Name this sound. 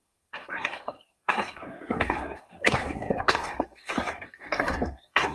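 footsteps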